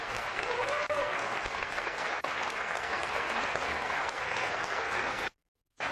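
Audience applauding steadily. The sound cuts out completely for a moment near the end.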